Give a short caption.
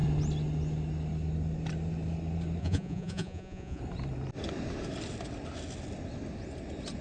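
Wind buffeting the microphone outdoors, mixed with small clicks and knocks of metal camping gear being handled.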